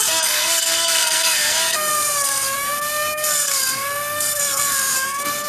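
Pneumatic vertical grinder running at speed with its disc grinding the edge of a steel sheet: a steady high whine over a harsh hiss, its pitch wavering a little as the disc bears on the metal.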